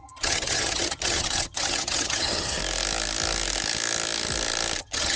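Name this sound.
impact wrench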